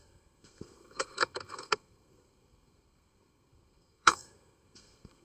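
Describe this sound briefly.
Two shots from an FX M4 PCP air rifle firing slugs, each a single sharp crack.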